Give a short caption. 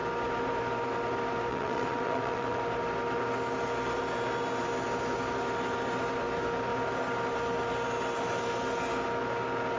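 Jet JJP-12HH 12-inch jointer/planer with a helical cutterhead running as a planer while a board feeds through: a steady machine whine with several held tones.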